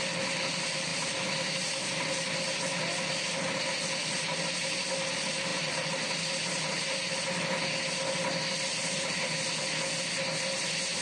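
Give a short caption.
Diamond wire saw running steadily, its motor and flywheel driving the wire through the quarry rock: a constant whine over a hiss that does not change.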